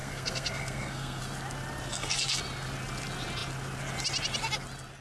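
Herd of goats bleating: about three short, wavering bleats roughly two seconds apart over a steady low hum, all cutting off just before the end.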